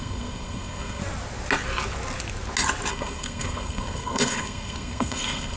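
A steel spoon stirring oily, masala-coated green chillies in a bowl to mix green chilli pickle. Three sharp clinks of the spoon against the bowl come about a second apart, followed by a couple of lighter taps.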